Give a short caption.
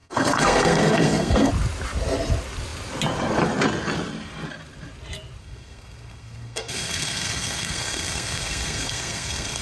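Cast iron cookware handled on the brick floor of a wood-fired oven, with scraping and a sharp knock.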